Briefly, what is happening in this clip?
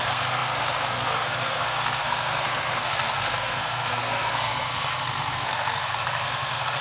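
Diesel engines of two Belarus 510 tractors running steadily, hitched in tandem to pull a heavily loaded sugarcane trolley.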